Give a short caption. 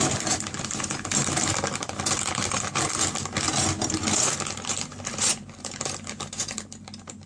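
Clear plastic bag of hard plastic crystal-puzzle pieces being handled: the bag crinkles and the pieces clatter and click against each other in rapid runs, with a few brief pauses.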